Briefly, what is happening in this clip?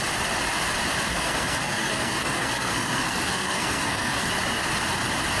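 Artificial rock waterfall: water pouring in thin sheets over stone ledges and splashing into a shallow pool, a steady, even rush of falling water.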